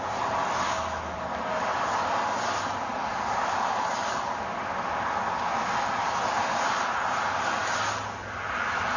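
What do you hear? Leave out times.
Busy road traffic passing beneath, one vehicle after another in repeated swells of tyre and engine noise.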